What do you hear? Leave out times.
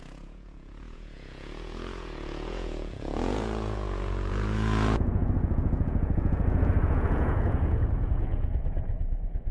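Snow bike engine revving up and down under load while riding through deep powder, its pitch rising and falling repeatedly.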